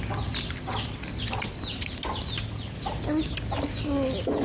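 Birds chirping: short high calls, each falling in pitch, several a second. Sharp clicks are scattered among them, and a few lower calls come in the second half.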